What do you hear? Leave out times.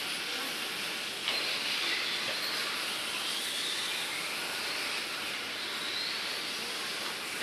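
Electric 1/8-scale RC buggies running on the track: a steady hiss of motors and tyres, with faint whines rising and falling in pitch as the cars accelerate and slow.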